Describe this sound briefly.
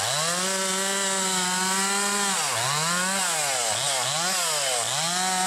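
Chainsaw cutting into the base of a standing tree at full throttle, its engine note sagging and recovering again and again as the chain bites into the wood.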